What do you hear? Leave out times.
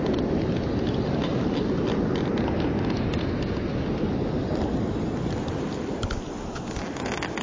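Surf breaking and washing up a sandy beach.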